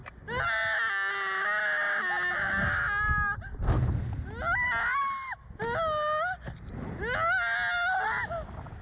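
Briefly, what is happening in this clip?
Two women screaming on a Slingshot reverse-bungee ride.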